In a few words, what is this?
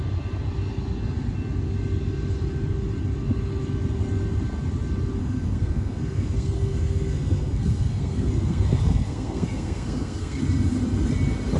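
diesel locomotive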